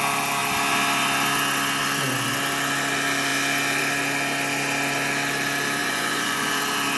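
High Eye HE 60 unmanned helicopter with its 63 cc engine and rotor running at a steady pitch, with a brief dip in pitch about two seconds in.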